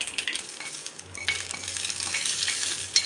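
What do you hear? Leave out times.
Mustard seeds and curry leaves sizzling and crackling in hot oil in a small pan, the tempering for coconut chutney.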